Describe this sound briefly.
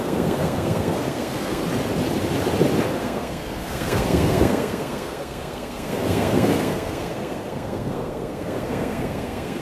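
Ocean surf and wind.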